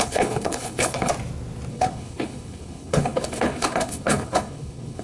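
Hands handling the opened iMac's frame and tape: quick runs of small crinkly clicks and rustles, in two bursts a couple of seconds apart with a few single ticks between.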